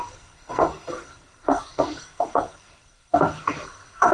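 Cooking spoon stirring chicken pieces in oil in a nonstick pan: a run of short scraping strokes against the pan, about two or three a second.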